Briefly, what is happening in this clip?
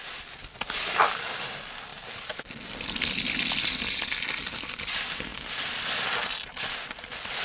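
Soap-soaked sponges squeezed by hand in thick dish-soap suds.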